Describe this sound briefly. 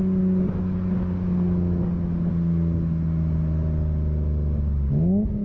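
A BMW E30 320i's 2.0-litre M20 straight-six running through a Scorpion half exhaust, picked up at the rear bumper, accelerating through the gears.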